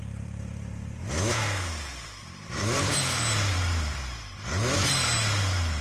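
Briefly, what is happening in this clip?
Can-Am Maverick X3 Turbo R's turbocharged three-cylinder engine, fitted with a blow-off valve, revved in short throttle blips from idle.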